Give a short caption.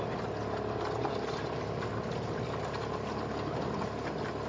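Swamp buggy's engine running steadily at low speed as it moves along a creek.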